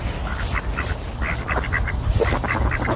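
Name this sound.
duck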